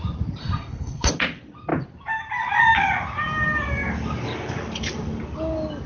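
Two sharp clacks of billiard balls about a second in, cue on ball then ball on ball, with a lighter click just after. Then a rooster crows for about two seconds.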